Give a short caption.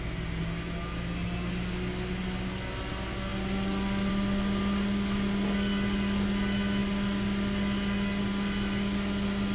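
An electric motor running with a loud, steady hum.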